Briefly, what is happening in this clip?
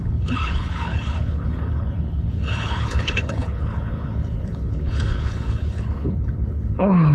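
Spinning reel cranked in repeated bursts, its gears whirring, while a fish is fought on a bent rod, over a steady low rush of wind and water against the boat.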